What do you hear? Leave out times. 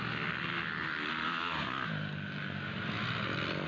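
Motocross dirt bike engines revving up and down, the pitch rising and falling over and over as the riders open and close the throttle and shift gears.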